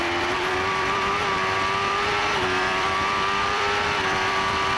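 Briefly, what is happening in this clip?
Shortcar race car's engine heard from the cockpit at high revs, holding a high steady note that climbs slowly on the straights.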